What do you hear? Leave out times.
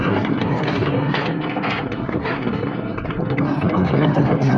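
Komatsu PC200 hydraulic excavator's diesel engine running steadily close by, a dense mechanical rumble.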